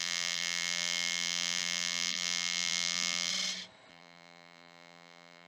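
Turning tool cutting the rim of a spalted beech vase spinning on a wood lathe: a loud, steady hiss of the cut that stops abruptly about three and a half seconds in, leaving the lathe running faintly.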